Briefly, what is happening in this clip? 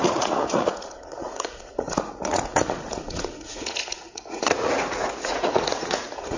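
Cardboard shipping box being opened by hand: packing tape slit with a knife and peeled, crackling and tearing, and cardboard flaps scraping as they are pulled apart.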